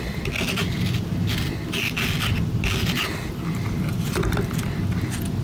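Small plastic dig tool scraping and picking at soft, waterlogged dig-kit blocks in a dish of water, in irregular wet scrapes and light clicks, with one sharper knock about four seconds in.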